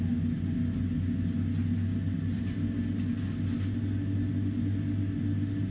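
Steady low rumble inside the cabin of a Boeing 787-9 on the ground, with a thin steady hum above it.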